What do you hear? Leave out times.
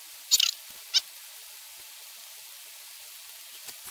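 A steady hiss, with chopsticks clinking on the metal oden pot and cup.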